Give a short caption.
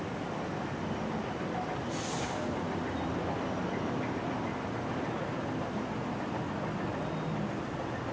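Steady rumble of street traffic and a vehicle engine running close by.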